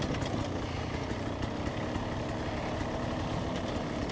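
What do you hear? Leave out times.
Dirt bike engine running with rising and falling revs as the bike is ridden slowly over a rocky ridge trail.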